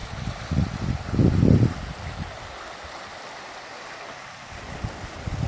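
Steady rushing of a mountain creek, with wind buffeting the microphone in low rumbling gusts, the strongest about a second in and another near the end.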